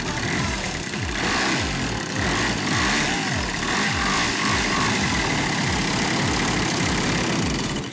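Radio-controlled Yak 54 aerobatic model plane's engine running at low throttle while it taxis on grass, a steady loud running note.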